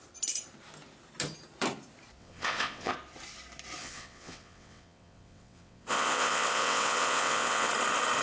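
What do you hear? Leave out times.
Several metal clinks of drill bits being handled in a tool-chest drawer.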